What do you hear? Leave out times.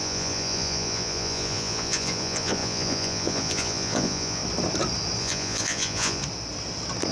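Crickets chirring in a steady, high-pitched chorus, with scattered sharp clicks and taps.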